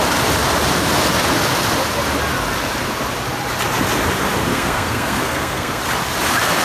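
Small waves washing onto a sandy beach, swelling about a second in and again near the end, with wind on the microphone.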